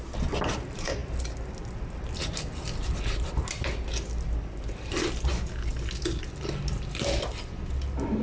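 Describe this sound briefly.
Knife and hands working on a raw whole chicken being deboned, cutting the thigh free at the joint: faint wet squishes and scattered small knife clicks and taps.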